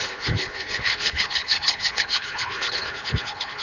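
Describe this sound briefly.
Razor blade scraping the cast-iron deck surface of a Chevy 3.1 litre V6 block in quick, repeated strokes, taking old head-gasket material, carbon and rust spots down to bare metal.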